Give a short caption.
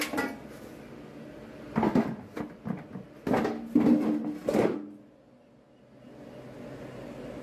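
Pressure washer running: a steady motor hum under the hiss of its water jet spraying a stainless-steel washing-machine drum.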